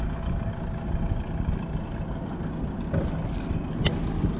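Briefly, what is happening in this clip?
Small outboard motor running steadily under heavy wind rumble on the microphone.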